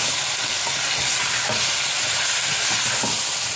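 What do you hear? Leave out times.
Cubed potatoes and aubergine sizzling in masala and oil in a non-stick wok while a wooden spatula stirs and turns them. There is a steady frying hiss, with a few short knocks of the spatula against the pan.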